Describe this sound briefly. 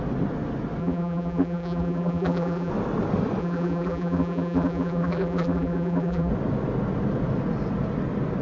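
Inside a moving car on a highway: steady engine hum and the rush of tyres on the road, growing gradually louder through the stretch.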